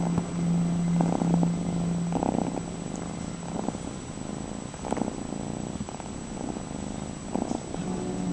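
Orange-and-white kitten purring while being stroked, the purr swelling and easing with each breath, roughly once a second.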